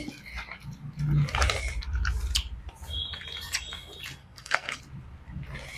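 Close-miked chewing and mouth sounds of someone eating thinly sliced dipped beef, with scattered small clicks.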